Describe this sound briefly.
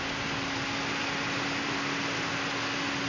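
Bulk fertilizer spreader truck driving past over turf, its engine and spreader running with a steady hum over a hiss.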